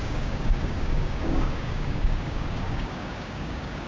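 Steady rain-like rushing noise with a few short low thuds, dropping to a quieter, steadier hiss about three seconds in.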